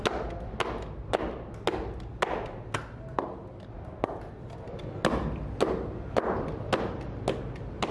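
Mutton being pounded into a fine paste on a stone slab for rista meatballs, with a wooden mallet: steady thuds about twice a second.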